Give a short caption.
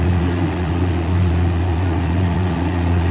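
Engine of a paddy harvesting machine running steadily under load, a deep even drone with small swells in level.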